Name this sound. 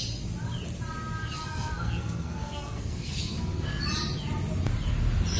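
bird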